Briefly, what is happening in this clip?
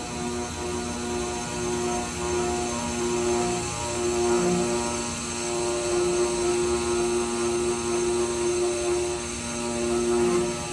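Circular cold saw cutting through a solid round steel bar.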